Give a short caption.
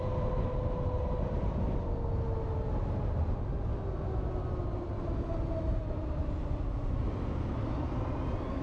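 LiveWire One electric motorcycle's motor whining as it pulls away.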